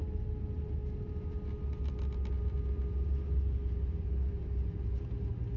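Cabin noise of an Airbus A320-233 in its landing roll on the runway, ground spoilers up: a loud, steady low rumble of the wheels and engines with a constant hum running through it. A few faint rattling ticks come about two seconds in.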